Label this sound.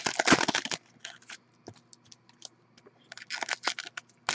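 pack wrapper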